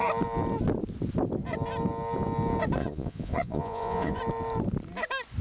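Canada goose calling: long, steady honking notes about a second each, roughly every two seconds, with a quick run of short rising clucks near the end. Underneath is low, irregular thumping from strong wind on the microphone.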